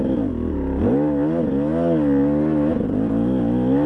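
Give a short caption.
KTM 300 two-stroke dirt bike engine under way on a climbing trail, its pitch rising and falling again and again as the throttle opens and closes.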